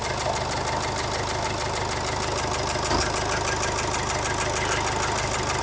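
Maruti Ciaz's 1.3-litre four-cylinder turbo-diesel engine idling steadily with an even diesel clatter, freshly rebuilt and running just after its first start.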